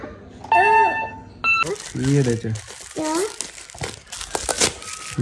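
Glossy gift-wrap paper crinkling and tearing as a present is unwrapped. It starts suddenly about one and a half seconds in and goes on as a dense, crackly rustle with sharp snaps, with a small child's voice over it.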